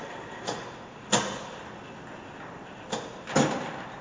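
Hardinge TFB precision lathe running at low speed, barely audible. Over it come four sharp clicks from handling its controls, the loudest about a third of the way in and two close together near the end.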